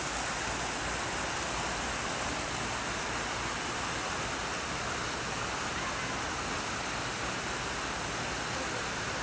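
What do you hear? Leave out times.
Fountain water splashing: a tall jet shooting up from a pond and falling back onto the surface, a steady rushing hiss.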